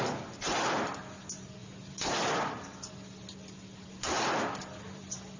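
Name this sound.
gunshot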